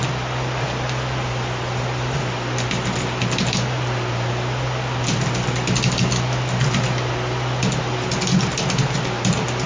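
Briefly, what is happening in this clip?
Keystrokes on a FrogPad one-handed keyboard: irregular runs of quick key clicks in bursts, with short pauses between them. A steady low hum runs underneath.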